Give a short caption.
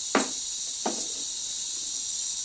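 Steady high chirring of crickets, with a few scattered short knocks.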